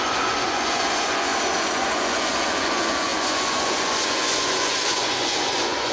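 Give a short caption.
Airbus A330 twin-jet airliner on landing approach.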